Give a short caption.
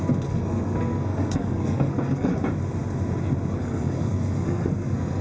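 Running noise of the Shiokaze limited express heard from inside the carriage as it pulls away from the station: a steady rumble of wheels on rails with scattered clicks over rail joints and points.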